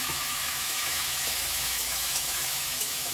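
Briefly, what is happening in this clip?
Potatoes and freshly added tomatoes sizzling steadily in hot oil in an aluminium kadai.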